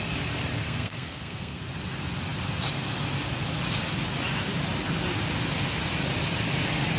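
Steady low rumbling background noise with a hiss over it, growing slightly louder, and a few faint clicks in the first half.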